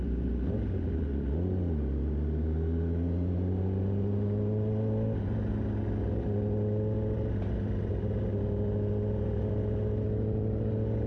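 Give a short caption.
Sportbike engine heard close from on board, running at low road speed. Its pitch climbs a few times as it pulls.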